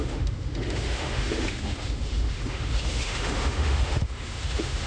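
Water splashing and sloshing, with a heavy low rumble underneath.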